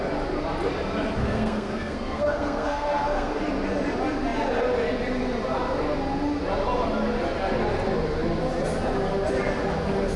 Ascolto il tuo cuore, città, I listen to your heart, city. Several chapters **SCROLL DOWN FOR ALL RECORDINGS** - Round midnight students college party again in the time of COVID19 Soundscape
"Round midnight students college party again in the time of COVID19" Soundscape
Chapter CXXXIV of Ascolto il tuo cuore, città. I listen to your heart, city
Saturday, October 3nd 2020, five months and twenty-two days after the first soundwalk (March 10th) during the night of closure by the law of all the public places due to the epidemic of COVID19.
Start at 11:49 p.m. end at 01:26 a.m. duration of recording 35’29”
Piemonte, Italia, 3 October 2020